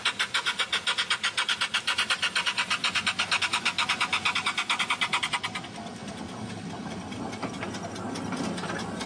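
Replica Mary Ann steam locomotive working under steam, rapid hissing exhaust beats at about seven a second as it draws its carriages along. The beat stops abruptly about five seconds in, leaving a steady rumble of the train rolling past with a few clicks.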